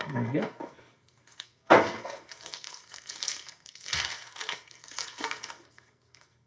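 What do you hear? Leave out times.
Foil trading-card packs and plastic box wrapping crinkling and tearing as a box of football cards is opened and a pack is torn open, in bursts with short pauses.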